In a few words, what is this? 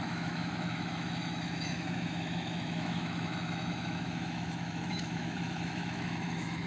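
engine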